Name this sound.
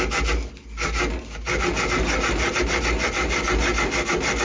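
hand saw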